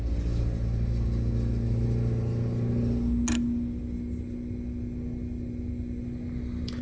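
A low, steady mechanical hum with a few steady tones. Its deepest part drops away after a sharp click about three seconds in, and a second faint click comes near the end.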